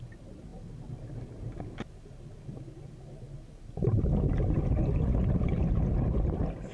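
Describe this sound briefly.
A scuba diver breathing through a regulator underwater.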